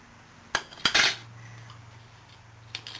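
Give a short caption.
Metal parts of a dismantled car air-conditioning compressor clinking and clanking as they are handled and set down on a workbench.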